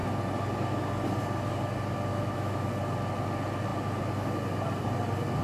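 Steady low mechanical hum with a hiss and a faint constant whine, unchanging throughout.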